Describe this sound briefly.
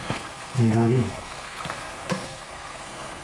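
Ground beef sizzling in a hot frying pan as it is stirred with a silicone spatula, with a couple of light taps.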